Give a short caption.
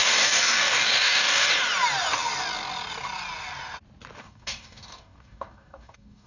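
Electric sliding compound miter saw whining up and cutting through a pine board.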